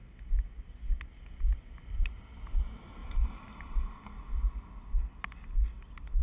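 Regular low thumps on the camera, a little under two a second, like the jolts of footsteps on a carried camera, with a soft hiss swelling and fading about halfway through.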